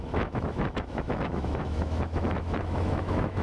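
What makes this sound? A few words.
motorcycle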